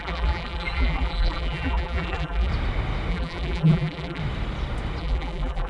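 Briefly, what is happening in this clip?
Airbus A330-300 freighter's Rolls-Royce Trent 700 jet engines at takeoff power during the takeoff roll: a steady low rumble.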